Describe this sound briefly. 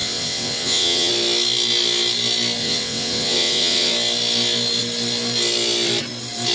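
A flywheel grinding machine resurfacing a car flywheel: the cup grinding wheel spins wet against the turning flywheel face, making a steady grinding hiss over the machine's motor hum.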